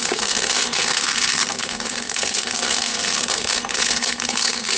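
Crinkly plastic snack packet rustling and crackling continuously as it is handled and folded.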